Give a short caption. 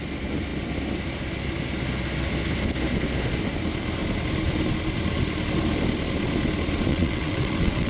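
Motorcycle engine running steadily at low speed while the bike rides between lines of traffic, with wind noise over the microphone.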